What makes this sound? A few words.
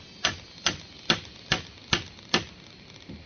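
chopping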